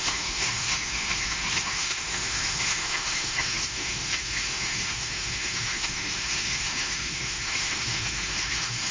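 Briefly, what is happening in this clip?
Flour-dusted Atlantic herring sizzling in hot oil in a frying pan: a steady hiss with small crackles and pops.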